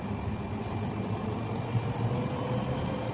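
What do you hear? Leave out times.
Steady low mechanical rumble with a faint, constant high-pitched whine above it.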